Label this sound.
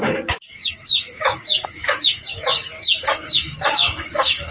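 bird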